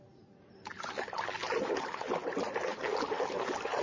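Hand swishing and scrubbing in a plastic basin of muddy water, the water sloshing and splashing continuously, starting about a second in after a short quiet moment.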